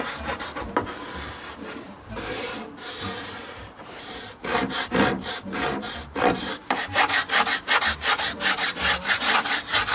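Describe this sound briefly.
Chalk scraping on a chalkboard as a picture is drawn.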